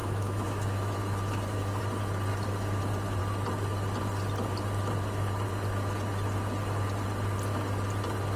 Tehran Province, Tehran, District, No. 1، W Zartosht St, Iran - An air cooler on the rooftop